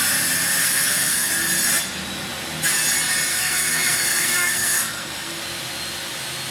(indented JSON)
{
  "title": "永亨路, Yonghe Dist., New Taipei City - Chainsaw",
  "date": "2011-05-20 13:56:00",
  "description": "Chainsaw\nZoom H4n",
  "latitude": "25.00",
  "longitude": "121.53",
  "altitude": "22",
  "timezone": "Asia/Taipei"
}